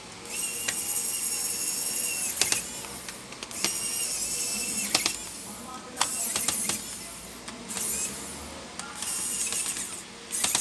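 Pen-style electric precision screwdriver driving screws back into a laptop around its cooling fan: a high-pitched motor whir in about six short runs of one to two seconds each, with a few sharp clicks between them.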